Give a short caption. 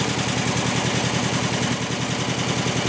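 Freshly built 2028cc VW Type 2 air-cooled flat-four engine running on its first start.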